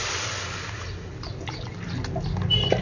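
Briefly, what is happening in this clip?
Dissolved palm jaggery liquid poured through a plastic tea strainer into a steel pan, to strain out grit.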